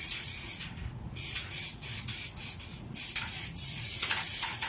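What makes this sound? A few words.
spray can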